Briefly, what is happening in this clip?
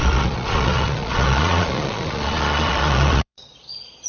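Vehicle engine running steadily with a low hum, over bird chirps.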